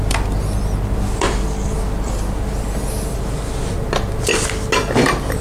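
A spatula knocking and scraping against a stainless steel mixing bowl and metal baking tin as cake mixture is scooped out: a single knock about a second in, then a quick cluster of clinks near the end.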